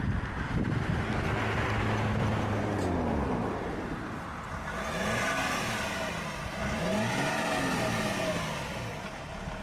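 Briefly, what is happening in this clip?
BMW E39 525d's 2.5-litre straight-six diesel on its stock exhaust, idling.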